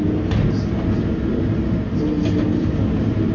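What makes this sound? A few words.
garbage truck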